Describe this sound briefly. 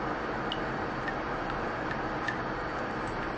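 Water drops falling from the fountain's upper concrete tier into the pool in its concrete basin.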